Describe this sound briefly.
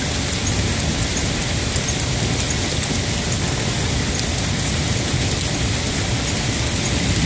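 Steady rain falling, an even hiss with many single drops ticking through it.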